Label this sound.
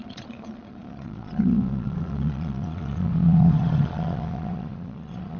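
outboard motor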